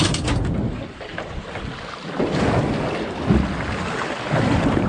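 Wind buffeting the microphone over choppy sea water sloshing against a small boat's hull, with a few sharp knocks at the start.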